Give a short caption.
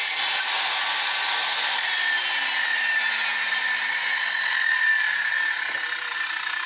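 Handheld electric circular saw cutting along a wooden plank: a steady high whine with the noise of the blade in the wood.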